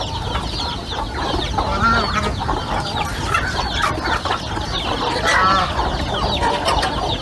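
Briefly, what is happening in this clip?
Flock of chickens clucking steadily while feeding, many short overlapping calls, with a few louder calls standing out now and then.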